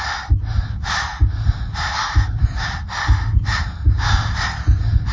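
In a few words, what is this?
breathing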